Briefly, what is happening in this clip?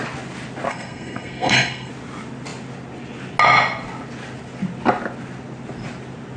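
Blue plastic bowl knocking and scraping against a ceramic plate as a mound of soft dough is pressed and turned into a dome: irregular light clicks and taps.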